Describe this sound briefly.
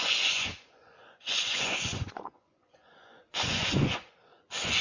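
Hard mouth blows into an opened DualShock 4 controller's analog stick to blow dirt out of its potentiometers: five long blows.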